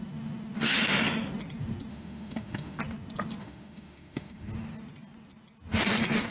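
Scattered clicks of a computer mouse and keyboard, with two breaths out, the first about half a second in and the second near the end, over a steady low hum.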